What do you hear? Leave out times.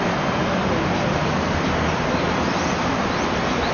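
Lockheed P-3 Orion's four turboprop engines running as it rolls along the runway at a distance, a steady drone with no rise or fall.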